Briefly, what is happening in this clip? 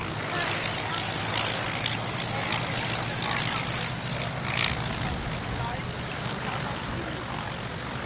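Douglas C-47/DC-3 Dakotas taxiing past on grass, their twin radial engines and propellers running with a steady low drone.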